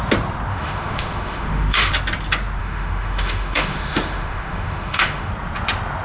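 Computer tower case's side panel being handled and fitted on: scattered sharp clicks and knocks, the loudest about one and a half seconds in.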